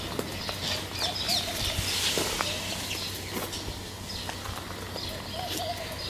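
Outdoor ambience with birds chirping, a few brief wavering calls and scattered small clicks and rustles.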